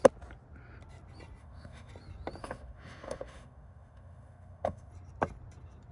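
Front wheel hub being turned over and settled on wooden boards: a few sharp knocks against the wood and some rubbing and scraping as it is shifted until it sits steady.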